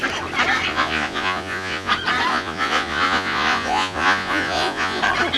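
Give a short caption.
A flock of domestic ducks and geese calling all at once: continuous, overlapping quacking and honking with no pause.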